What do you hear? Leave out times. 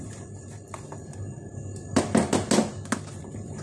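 Wire whisk stirring batter ingredients in a plastic tub, mostly soft.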